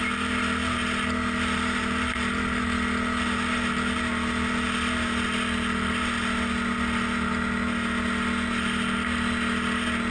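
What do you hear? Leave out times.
ATV engine running at a steady cruising speed.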